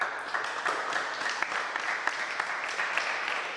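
Applause from a small group of spectators in a sports hall, starting suddenly and tapering off over about four seconds.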